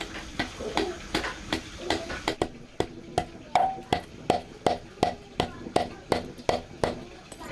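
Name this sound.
knife chopping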